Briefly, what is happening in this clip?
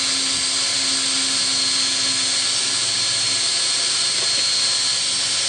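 DeWalt cordless drill boring a pilot hole through the steel lid of a 20 mm ammo can.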